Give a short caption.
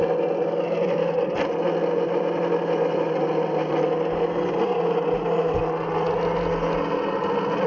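Simulated engine sound from the sound module fitted to a Traxxas Slash 4x4 Ultimate RC truck, played through its speaker: a steady, bassy idle burble from the parked truck.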